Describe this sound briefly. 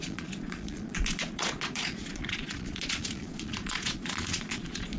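Plastic piping bag of soap frosting crinkling as it is handled: irregular scattered crackles, with a steady low hum underneath.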